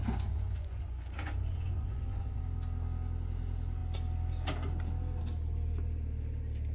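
Heavy diesel engine running steadily at low revs, a deep even hum, with a few scattered knocks and clanks.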